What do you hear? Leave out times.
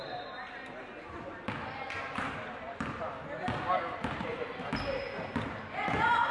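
Indoor basketball game in a gym.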